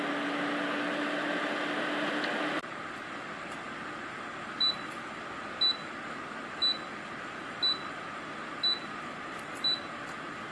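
Cook's Essentials air fryer lid running, its fan giving a steady whir with a hum. After an abrupt drop the steady whir goes on, and the lid beeps six times, about once a second, signalling that the cook is over and the unit has switched off.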